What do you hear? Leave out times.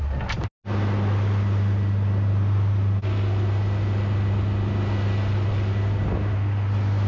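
Outboard boat motor running at a steady low hum while the boat cruises, over wind and rushing water.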